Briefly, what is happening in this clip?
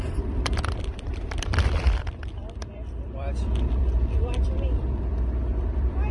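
Road and engine noise inside a moving car's cabin: a steady low rumble.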